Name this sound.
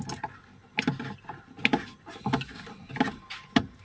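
light housing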